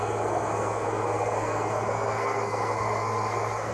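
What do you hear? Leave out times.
Engine of a track-laying machine running steadily, a constant low hum with an even drone above it.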